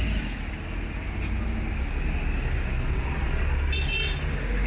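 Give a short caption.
Road traffic rumbling.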